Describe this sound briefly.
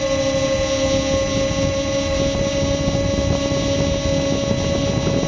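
Ladybird micro quadcopter's small motors and propellers running steadily in flight, picked up by the keychain camera riding on it: a steady whine with a rough, crackling rustle underneath.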